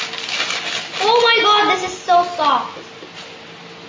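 A young girl's voice making two short wordless vocal sounds, about a second in and again near the middle. In the first second there is faint rustling from the clear plastic bag she is opening.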